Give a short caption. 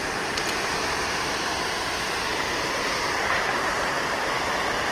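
Steady rushing wind noise buffeting the microphone, with a fluctuating low rumble.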